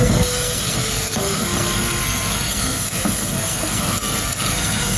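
Bamboo shoot and carrot pieces sizzling in oil in an aluminium pot as they are stirred with a spatula, a steady hiss with a few light clicks of the spatula; the vegetables are being lightly fried to coat them in oil before simmering.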